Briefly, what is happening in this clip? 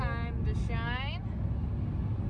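Steady road and engine rumble inside a car's cabin at highway speed.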